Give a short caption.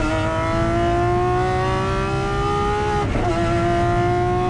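Lamborghini Aventador SVJ's naturally aspirated V12 through a Novitec exhaust under hard acceleration.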